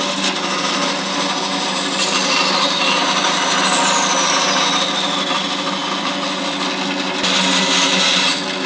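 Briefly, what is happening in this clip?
Band saw cutting wooden knife-handle scales: a steady motor hum under the rasp of the blade through the wood.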